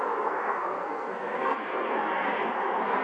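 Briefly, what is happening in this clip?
Jet engines of a twin-engine Boeing 787 Dreamliner on final approach with its landing gear down, a loud steady rushing roar that grows slightly as the airliner comes closer.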